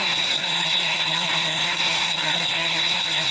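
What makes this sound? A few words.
quadcopter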